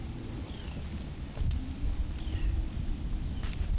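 Low wind rumble on the microphone, with a single sharp knock about two-thirds of the way through.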